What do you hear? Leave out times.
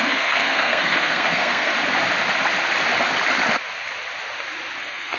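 A rocky forest stream running over boulders: a steady rushing of water.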